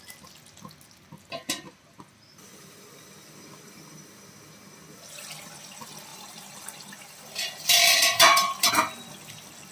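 Prawn tomato curry simmering in a pan, a wet bubbling sound. There are a few light clicks in the first two seconds, and a much louder rushing noise for about a second and a half, beginning a little under eight seconds in.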